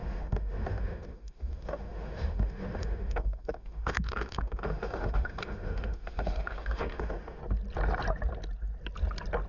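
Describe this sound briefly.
Muffled water sound from a camera held underwater while snorkeling: water sloshing and gurgling against the camera, with a constant low rumble and many scattered clicks and splashes.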